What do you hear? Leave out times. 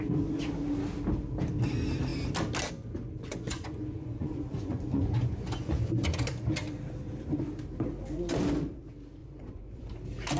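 Irregular knocks, clicks and clunks inside a train carriage as a handheld phone camera is moved about and bumped.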